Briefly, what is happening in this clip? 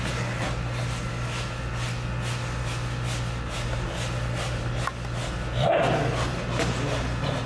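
Belgian Malinois gripping and tugging a bite sleeve, with faint scuffling over a steady low hum.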